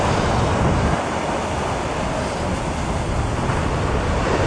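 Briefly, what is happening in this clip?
Ocean surf washing on a rocky shore, with wind.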